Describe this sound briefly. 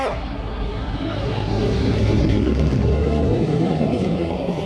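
Scania R560's V8 diesel engine, loud, pulling a trailer at low speed and accelerating, its pitch rising and falling with the throttle. The sound changes abruptly a few times between shots.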